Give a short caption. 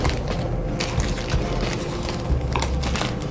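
Small plastic zip-top packets of dye chips crinkling and rustling as they are handled and sorted, with scattered soft crackles and a few sharper clicks.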